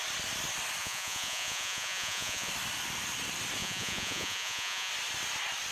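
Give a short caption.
Pressure washer spraying a jet of water against a rough concrete wall: a loud, steady hiss, with a low rumble coming and going a few times.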